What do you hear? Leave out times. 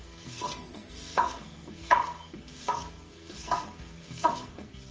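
Kitchen knife slicing a red onion into rings on a wooden cutting board.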